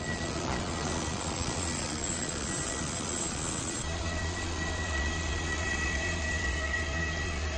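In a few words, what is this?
jet turbine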